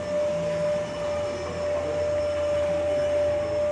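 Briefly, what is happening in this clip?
A steady motor drone with a constant high whine that holds at one pitch throughout.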